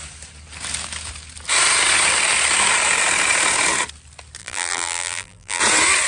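Saker 4-inch cordless mini chainsaw running and cutting through small tree limbs. It comes in three bursts: a long cut of a couple of seconds starting about one and a half seconds in, then two shorter ones.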